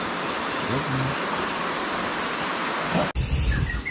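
Steady hiss of rain falling, which cuts off abruptly about three seconds in. After the cut come a low rumble and a few faint high chirps.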